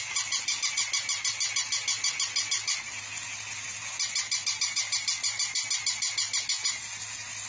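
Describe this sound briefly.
Electric plush toy dog barking through its small speaker.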